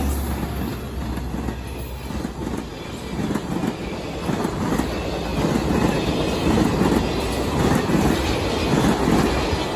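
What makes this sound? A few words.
train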